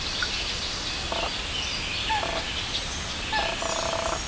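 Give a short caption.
Wild birds singing: many overlapping chirps, whistles and fast trills.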